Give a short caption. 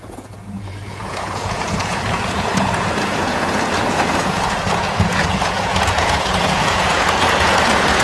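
Model train of a diesel locomotive and coaches running past close by, its wheels clicking and rattling over the track.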